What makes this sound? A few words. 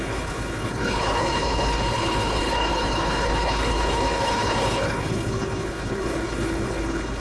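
horn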